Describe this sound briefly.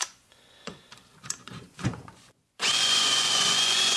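HART brushless half-inch cordless drill boring a 1-inch spade bit into a 2x4: a brief trigger pull and a few knocks.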